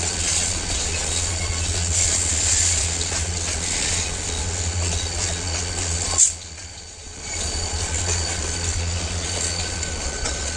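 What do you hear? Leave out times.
Freight train rolling past close by: a steady rumble of steel wheels on the rails with clickety-clack over the joints and a thin, steady high-pitched wheel squeal.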